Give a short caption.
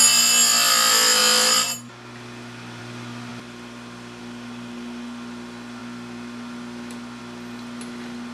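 Electric bench chainsaw-chain grinder sharpening the cutter teeth of a chain.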